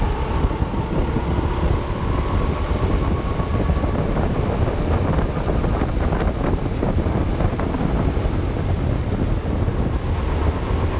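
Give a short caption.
9 hp go-kart engine running hard under a heavy low rumble of wind and vibration.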